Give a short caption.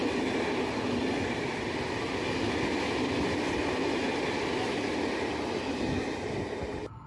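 Freight train of flat stake wagons rolling past at speed, a loud steady rumble of steel wheels on the rails.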